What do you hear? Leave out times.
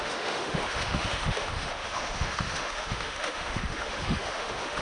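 River water running and rippling close to the microphone, with wind buffeting the microphone in irregular low gusts.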